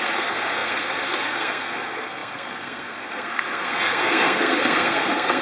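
Small waves breaking and washing up over sand and around boulders at the water's edge, swelling louder about four seconds in as a wave surges and splashes against a rock.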